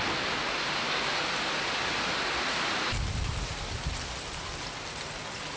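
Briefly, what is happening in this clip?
Steady hiss of falling rain.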